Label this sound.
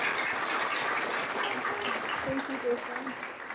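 audience applause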